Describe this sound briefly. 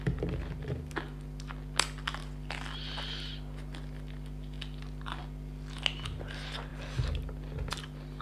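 Close-miked eating of fried chicken: crunching and chewing of the crispy coating, with repeated sharp clicks and wet mouth smacks as the meat is bitten and pulled off the bone. A steady low hum sits underneath.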